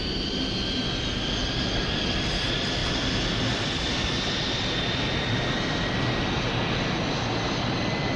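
Sound-design effect like a jet engine: a steady rushing roar with thin whining tones that slowly rise in pitch.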